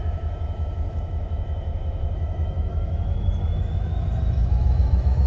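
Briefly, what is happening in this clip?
A GM class 64 diesel-electric locomotive idling with a steady low drone.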